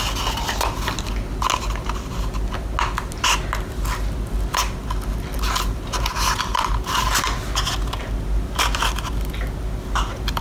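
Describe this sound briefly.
Scissors cutting into a cardboard toilet paper roll: an irregular run of short snips and crackles of the cardboard.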